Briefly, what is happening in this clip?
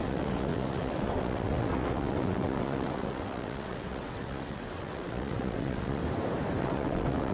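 Thunderstorm ambience.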